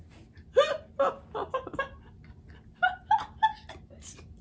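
Two women laughing hard together in short, high bursts, one run of them about a second in and another about three seconds in.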